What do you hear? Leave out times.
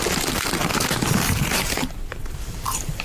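Crisps being bitten and chewed close to the microphone: loud, crackling crunches in spells, broken by a few short quieter pauses.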